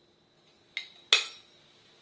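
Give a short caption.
Metal spoon and a canister's metal lid clinking against a stainless steel mixing bowl while dry ingredients for pizza dough are spooned in.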